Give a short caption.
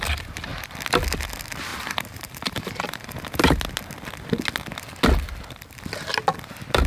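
Dry split kindling cracking and knocking as it is laid onto a small, newly lit campfire.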